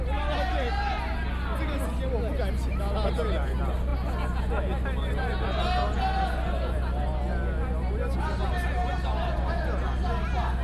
Walking through the park, Jogging game, Binaural recordings, ( Keep the volume slightly larger opening )Zoom H4n+ Soundman OKM II